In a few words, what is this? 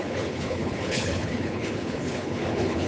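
train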